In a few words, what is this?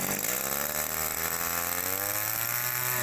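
brush cutter engine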